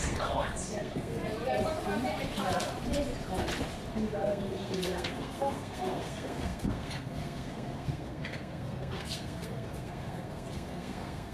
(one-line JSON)
{"title": "Petershagen Nord, Petershagen/Eggersdorf, Deutschland - S5 Recording, Station Petershagen", "date": "2022-02-08 13:05:00", "description": "This recording was done inside the S5, with a zoom microphone. The recording is part of project where i try to capture the soundscapes of public transport ( in this case a train).", "latitude": "52.53", "longitude": "13.79", "altitude": "53", "timezone": "Europe/Berlin"}